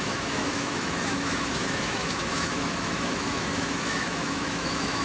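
Steady hum and whir of a production line of Panasonic NPM surface-mount pick-and-place machines running, with a few faint ticks.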